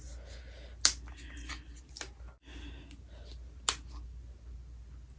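Plastic water bottle crackling in the hand as its screw cap is twisted open, with scattered small clicks and two sharp snaps, the second about three and a half seconds in as the cap comes loose.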